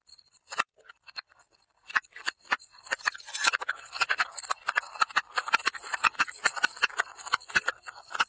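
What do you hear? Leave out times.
Filled plastic cylinders rolling and tumbling down concrete steps, making a dense clatter of small knocks and rattling.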